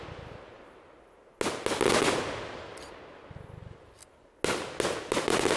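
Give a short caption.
Aerial fireworks going off in a steady sequence.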